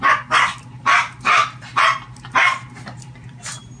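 A dog barking six times in quick succession, about two barks a second, then falling quiet.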